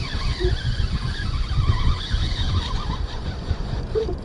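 Spinning reel's drag squealing in a wavering pitch as a large hooked fish pulls line off, with wind buffeting the microphone.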